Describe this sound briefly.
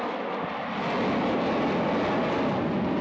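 Jet noise from the Black Eagles' KAI T-50B jets flying overhead during their display.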